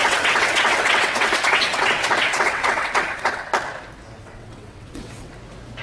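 Audience applauding, thinning to a few last separate claps and dying away about three and a half seconds in.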